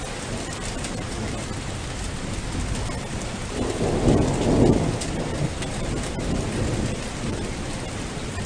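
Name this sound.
thunderstorm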